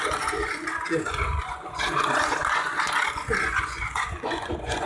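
Battery-powered toy train running around its plastic track, a light mechanical whirring and rattling, with a child's voice heard now and then.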